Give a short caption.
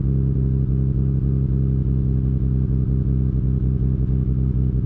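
Nissan Skyline GT-R R32's RB26DETT twin-turbo straight-six cold-starting through a Tomei Expreme Ti titanium exhaust with a Vibrant resonator, heard right at the tailpipe.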